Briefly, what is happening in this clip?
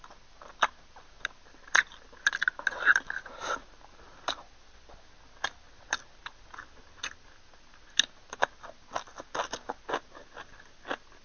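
A person eating rice with chopsticks from a small bowl: faint chewing and mouth sounds with many scattered short, sharp clicks.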